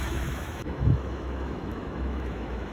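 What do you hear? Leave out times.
Ocean surf washing onto a beach, with wind rumbling on the microphone.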